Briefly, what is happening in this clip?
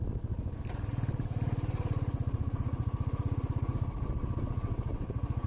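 Motorcycle engine running as the bike rides through a shallow stream.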